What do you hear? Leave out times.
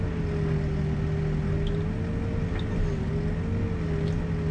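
Backhoe's diesel engine running steadily under the operator's cab, with a whine that rises and dips slightly in pitch as the digging arm is worked into a shallow cut.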